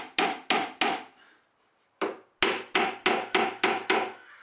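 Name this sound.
hammer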